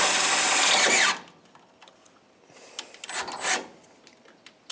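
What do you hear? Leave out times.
Cordless drill with a 17/64 in bit enlarging pilot holes in sheet metal, run in several bursts.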